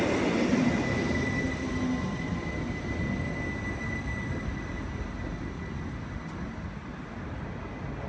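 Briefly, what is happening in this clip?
Red Rhaetian Railway passenger train rolling past close by, its wheels rumbling on the track, with a steady high-pitched whine.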